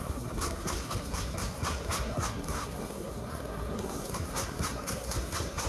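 Percussive massage gun running against a dog's body: a steady low buzz, with two runs of sharp clicks at about four a second.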